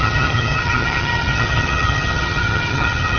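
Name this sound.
siren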